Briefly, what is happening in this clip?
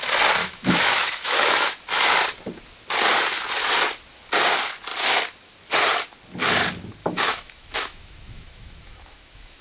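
Hand saw cutting on sawhorses.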